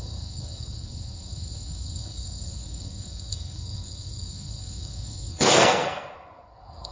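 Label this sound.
revolver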